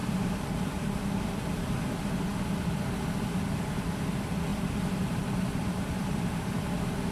School terrain, Zoetermeer
Fan on soundwalk
Zoetermeer, The Netherlands, 13 October 2010, 17:20